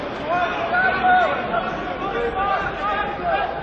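Raised voices calling out across a football pitch over steady open-air stadium background, with one dull thud of a football being kicked just before the end.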